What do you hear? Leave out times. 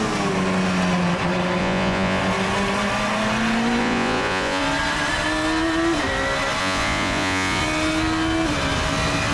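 Engine of an open-cockpit sports-racing car on a track lap, heard onboard.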